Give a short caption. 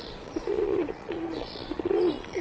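A flock of rock pigeons cooing, many low coos overlapping without a break.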